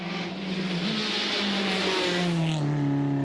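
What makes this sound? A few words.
rally car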